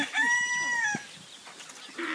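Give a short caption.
Animal calls.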